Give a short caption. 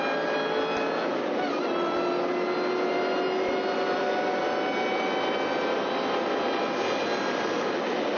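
2003 SVT Mustang Cobra's supercharged 4.6-litre V8 at full throttle, heard from inside the cabin, with engine note and supercharger whine rising through the gears.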